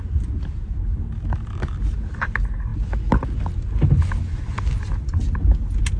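Steady low rumble inside a 2003 Buick Regal's cabin, with many light clicks and rattles scattered through it.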